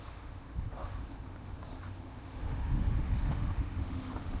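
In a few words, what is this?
wind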